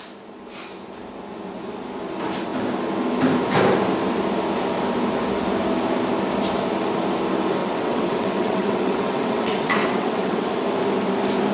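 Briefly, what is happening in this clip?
MIG welder laying a continuous weld bead, running a steel reinforcement bracket onto a steel axle casing.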